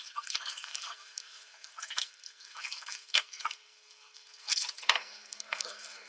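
A kitchen knife trimming a raw artichoke on a cutting board: faint, irregular crisp clicks and crunches as the blade cuts through the tough leaves and taps the board, with a louder pair about three-quarters of the way in.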